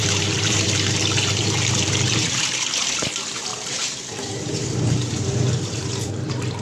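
Sansui twin-tub washing machine's wash tub running, its motor humming steadily while the curtains churn in the soapy water. The motor stops about two and a half seconds in and starts again about a second and a half later, as the wash cycle changes direction.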